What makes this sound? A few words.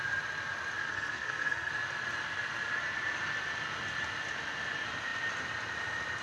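electric motor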